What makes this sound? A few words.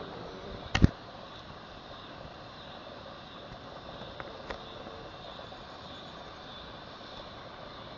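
horse hooves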